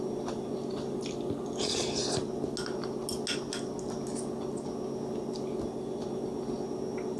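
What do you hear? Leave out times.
Close-up mouth sounds of a person eating spicy instant noodles.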